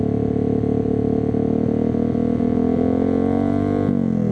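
125 cc pit bike engine idling steadily, its revs creeping up slightly and then dropping away about four seconds in.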